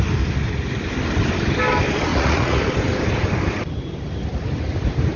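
Wind buffeting a phone microphone outdoors: a dense low rumble with hiss, starting abruptly, with a brief faint tone about one and a half seconds in.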